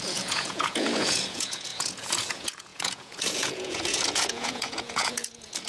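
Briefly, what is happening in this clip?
Small toy train engines pushed and handled by hand on a wooden table, making a run of quick, irregular clicks, knocks and clatters.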